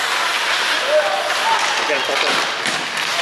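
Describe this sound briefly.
Live ice hockey play: skate blades scraping the ice and sharp, irregular clacks of sticks and puck, with players' shouts.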